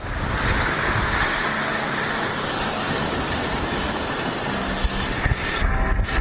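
Wind rushing over the microphone of a bike-mounted camera, with low buffeting that gets heavier near the end, mixed with small waves washing onto the beach.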